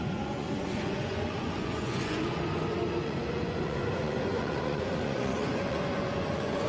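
An electric commuter train running along a station platform: steady wheel-on-rail rumble with a motor whine whose pitch drifts slowly upward.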